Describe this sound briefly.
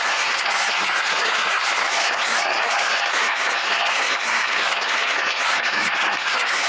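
Circus audience applauding steadily, a dense clapping without a break.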